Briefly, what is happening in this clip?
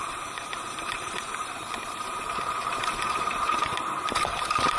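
Mountain bike descending dirt singletrack at speed: tyres rolling and crunching over the trail with wind rushing over the camera, broken by sharp clattering knocks from the bike over bumps.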